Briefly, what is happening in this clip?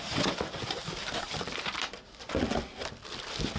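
Cardboard box being handled and its flaps pulled open, with crinkling packaging: irregular rustles and scrapes broken by short knocks.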